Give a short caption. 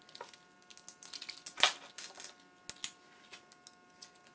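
Scattered clicks, knocks and crinkling as small objects are handled and set down on a plywood workbench: keys, metal drawer slides in their plastic packaging, and pine boards.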